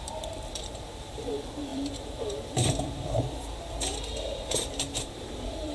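Small knocks and clicks of things being handled on a workbench, the loudest a sharp knock about two and a half seconds in, followed by a few lighter clicks.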